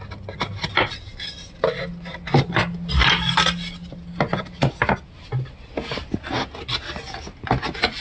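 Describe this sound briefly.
Wooden beehive frame bars being fitted into a frame-assembly jig: scattered light clicks and knocks of wood on wood, with two longer stretches of wood rubbing and sliding as pieces are pushed into their notches, the later one the loudest.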